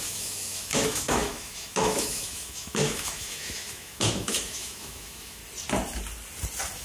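High-heeled stiletto sandals striking wooden stair treads as someone climbs the stairs: sharp knocks at a slow, uneven pace, roughly one a second.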